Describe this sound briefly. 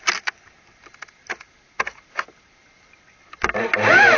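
Deep-diving equipment heard underwater.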